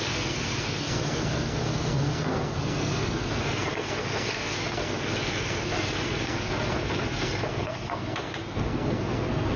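Chicken stock sizzling and hissing as it hits a hot sauté pan of oil and onions on a gas burner, over the steady rushing noise of a commercial kitchen exhaust hood. A few light metallic clinks, from a ladle against the pan, come about two and a half seconds in and again near the end.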